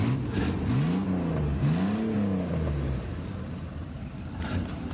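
A motor vehicle's engine revving twice, its pitch climbing and falling back with each rev, then easing off to a lower run.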